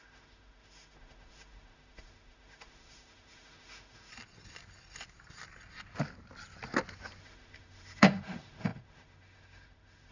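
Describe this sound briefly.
Handling and digging noises: a few light taps and clicks.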